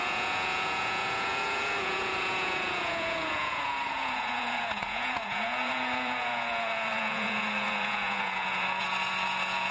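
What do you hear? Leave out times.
Sport bike engine at racing revs, heard from on board. Its pitch falls steadily as the bike brakes hard into a corner, breaks briefly at gear changes.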